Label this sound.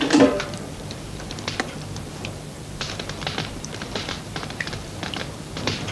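fire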